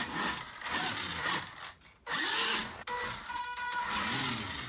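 Carrera Red Bull NX2 1:18 battery-powered RC buggy's electric motor and gears whining as it is driven in several short bursts across a laminate floor. The pitch rises and falls with the throttle, and the loudest burst comes a little after two seconds in.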